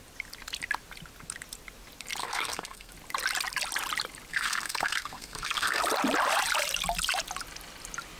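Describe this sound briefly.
A whole fish being washed by hand in open water: splashing and sloshing as it is rubbed and swished through the water.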